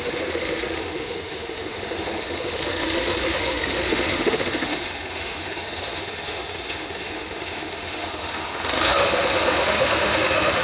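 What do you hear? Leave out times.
A vehicle engine running steadily with a fast, even beat.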